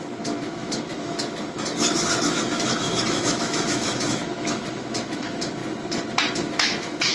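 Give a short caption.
Forge burner running steadily.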